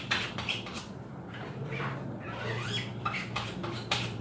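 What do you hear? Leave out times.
Small squeegee scraping frame adhesive into screen-printing mesh along an aluminium frame's edge.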